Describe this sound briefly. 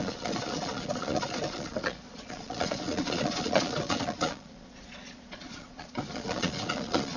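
A spoon stirring thick blended-bean moi moi batter, with oil, garlic and pepper just added, in a plastic bowl.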